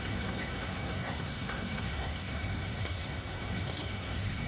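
A spoon stirring sugar into payasam in a clay pot: a few light clicks of the spoon against the pot over a steady hiss.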